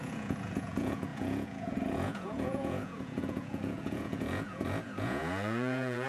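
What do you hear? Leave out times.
Trials motorcycle engine revving up and down in repeated bursts as the bike climbs over rocks.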